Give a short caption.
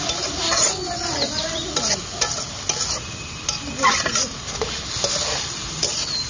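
Shredded cabbage sizzling in a large wok (kadai) as a long metal spatula stirs and tosses it, with repeated scrapes of the spatula against the pan.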